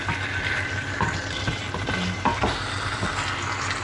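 Chicken wings and potato chunks sizzling in a frying pan while a spatula stirs them, with a few sharp knocks of the spatula against the pan, the loudest about a second in and again halfway through.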